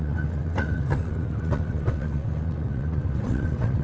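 Miniature park train running, a steady low drone from the train with sharp clicks as the wheels pass over rail joints, irregularly spaced.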